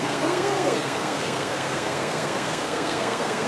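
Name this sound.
ambient noise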